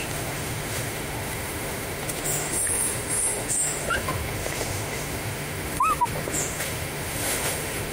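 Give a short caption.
Macaques giving a few short, high squeaks, scattered and faint against the outdoor background.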